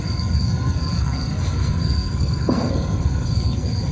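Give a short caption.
Crickets chirping in a steady, evenly pulsing high trill.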